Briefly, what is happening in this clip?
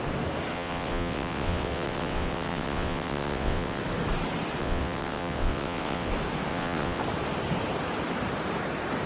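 Steady rushing of a mountain stream.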